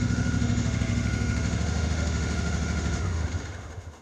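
The 18-horsepower V-twin engine of an MTD off-road riding mower running steadily at idle. About three seconds in it is shut off: its pitch falls and the sound fades as it coasts to a stop.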